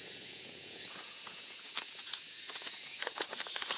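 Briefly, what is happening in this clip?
Insects chirring steadily.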